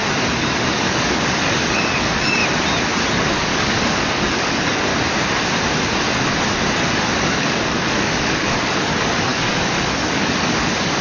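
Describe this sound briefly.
Steady rush of a river's white-water rapids and low waterfall, an even roar of falling and churning water that never changes.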